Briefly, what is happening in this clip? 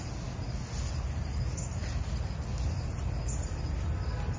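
Outdoor insect chorus, a steady high drone like crickets, over a low rumble.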